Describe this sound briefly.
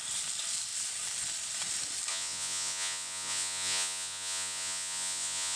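Cubes of smoked pork belly sizzling steadily as they fry in a hot cast-iron skillet.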